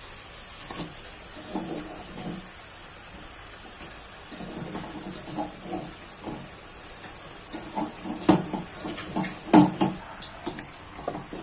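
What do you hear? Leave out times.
Raw chicken pieces sizzling in hot oil and ginger-garlic masala paste in a metal pot, stirred with a spatula.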